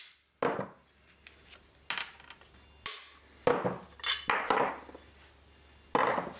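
Sharp metal knocks and clinks, about ten at irregular intervals, each briefly ringing: steel tools striking as a hammer taps a bushing removal tool to drive the worn seat stay bushing out of its pivot, and tools are knocked together and set down on the workbench.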